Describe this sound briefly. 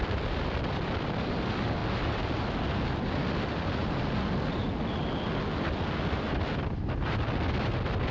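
Heavy wind buffeting the microphone of a camera on a moving vehicle: a steady, dense rumble that is strongest in the low end and does not let up.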